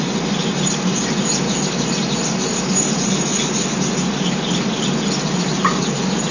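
Straight razor blade stroked across a wet King 1000/6000 combination waterstone: faint, irregular scraping of steel on the stone, over a steady low background hiss.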